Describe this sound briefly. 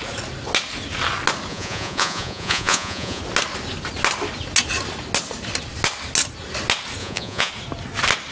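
Hand hammer forging a red-hot steel blade, cut from a piece of chainsaw, on a small post anvil.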